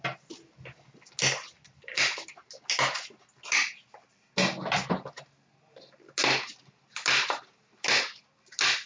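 A run of sharp clacks and knocks, roughly one every three-quarters of a second with a short gap near the middle, as hard objects are handled and set down.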